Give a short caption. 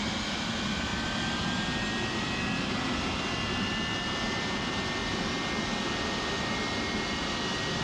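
GTD-350 turboshaft engine from a Mi-2 helicopter running on a test stand.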